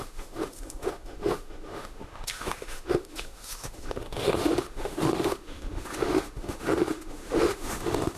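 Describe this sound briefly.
Close-miked biting and chewing of frozen chunks coated in green powder.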